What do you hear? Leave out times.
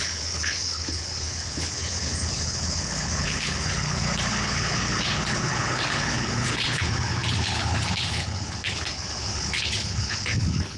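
Steady high-pitched insect chirring, under a low rumble.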